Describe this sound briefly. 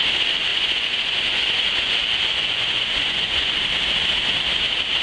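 Water pouring over a concrete weir and rushing through rocky rapids below: a loud, steady hissing rush.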